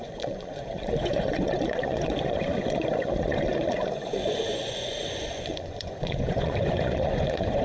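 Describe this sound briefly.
Scuba diver breathing through a regulator underwater, muffled through a camera housing.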